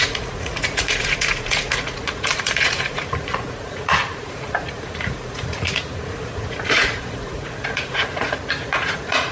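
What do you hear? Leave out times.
Kitchen scissors snipping a plastic cheese wrapper.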